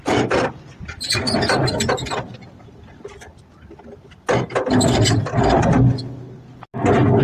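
Hand-cranked welded steel concrete mixer being worked by hand: its drum and gearing rattle and creak in four spells, each up to about a second and a half long, with quiet gaps between them.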